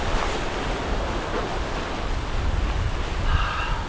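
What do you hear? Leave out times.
Surf washing against the jetty rocks, with wind buffeting the microphone in a steady low rumble.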